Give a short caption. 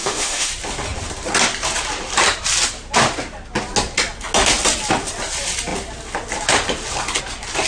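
Wrapped Prizm trading-card packs and boxes handled by hand: irregular crinkling and rustling of the pack wrappers.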